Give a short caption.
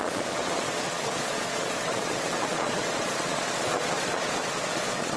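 Mercury 3.3 two-stroke outboard motor running steadily at constant speed while being run in, pushing the inflatable boat, with wind and water noise over it.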